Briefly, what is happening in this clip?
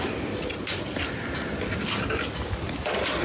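Light handling noises on a table: scattered small taps and rustles as craft items are moved and set down.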